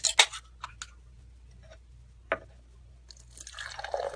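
Liquid sounds: a quick cluster of sharp drips and splashes, a few single drops, then liquid pouring in a stream from about three seconds in.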